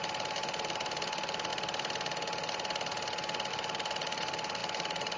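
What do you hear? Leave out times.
Super 8 film projector running: a steady mechanical whirr with a constant whine.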